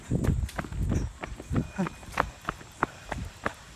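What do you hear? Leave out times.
Footsteps of a person running on a dirt woodland path.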